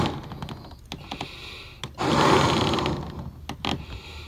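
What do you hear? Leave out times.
A person blowing up a rubber balloon by mouth.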